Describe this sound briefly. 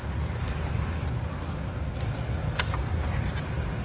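Car driving, heard from inside the cabin: a steady low rumble of engine and tyres, with a few short clicks.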